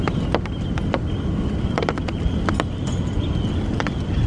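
Scattered sharp ticks and taps over a steady outdoor rush, as tarp poles are handled and fitted into a cotton hexa tarp on a wet wooden deck.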